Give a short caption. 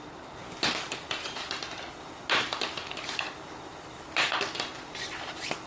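Hollow plastic ball-pit balls knocking together.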